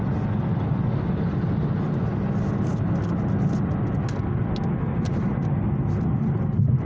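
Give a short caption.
Steady low rumble of a car cabin on the move, with scattered light clicks and taps of plastic DVD cases being handled.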